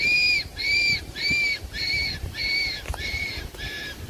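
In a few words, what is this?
fox whistle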